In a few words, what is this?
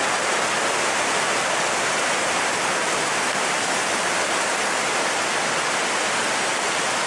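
rain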